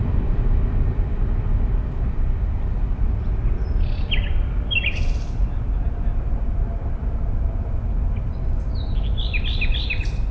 Gleisdreieck park, Kreuzberg, Berlin - midnight, nightingale and trains
Berlin, Park am Gleisdreieck, a nightingale surrounded by trains, midnight ambience
(Sony PCM D50, Primo EM172 AB)